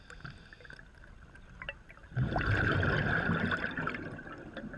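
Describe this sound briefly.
Scuba diver breathing through a regulator underwater: short hissing inhalations alternate with longer, louder rumbling bursts of exhaled bubbles, about four slow breaths.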